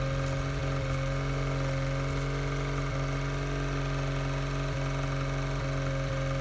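Yamaha 9.9 outboard motor running steadily out of the water on a stand, fed cooling water by a garden hose on its lower unit.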